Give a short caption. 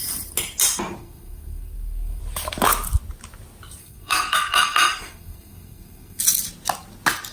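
Hands handling and opening small plastic toy containers and shaking out glitter and sprinkles over slime: an irregular run of short rustles, clicks and crackles with quiet gaps between.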